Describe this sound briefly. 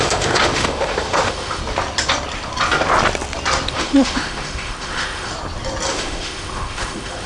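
A wheelbarrow load of soil and stones is tipped onto a pile.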